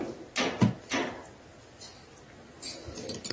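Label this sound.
mouse click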